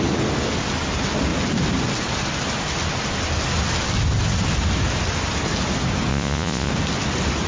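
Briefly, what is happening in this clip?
Steady heavy rain with thunder.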